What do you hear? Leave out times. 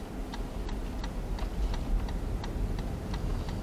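Car turn signal ticking steadily inside the cabin over low engine and road hum.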